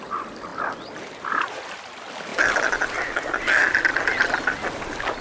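Harsh croaking animal calls: a few short separate calls, then a rapid rattling series of croaks lasting nearly three seconds from about halfway through.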